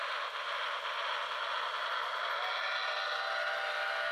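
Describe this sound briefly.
Model trains running on a layout: wheels rolling on the track with a motor whine.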